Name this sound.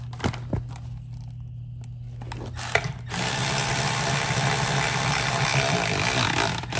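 power ratchet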